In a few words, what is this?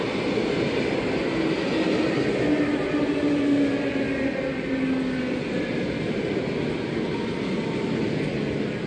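electric train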